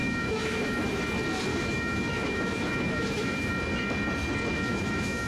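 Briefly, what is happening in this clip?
Covered hopper cars of a freight grain train rolling past at a grade crossing, wheels rumbling and clacking on the rails. A steady high ringing of several tones from the active crossing bell sounds over it.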